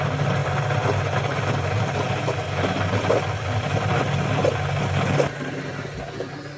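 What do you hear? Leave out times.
Electric bilge pumps running while pumping water out of a boat's bilge, a loud steady hum with rattling.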